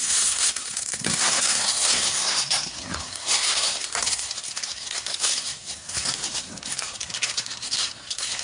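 Crinkling and rustling plastic in irregular bursts, from a diamond painting canvas and its clear protective film being handled and moved into place.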